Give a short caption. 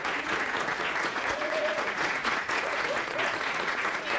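Applause from a room full of people.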